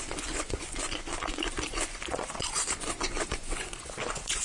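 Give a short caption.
Close-miked chewing and biting as soft baked buns and sauced noodles are eaten, with many wet mouth clicks and smacks.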